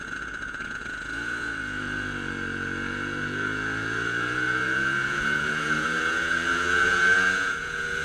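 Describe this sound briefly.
Motor scooter engine running while the scooter is ridden.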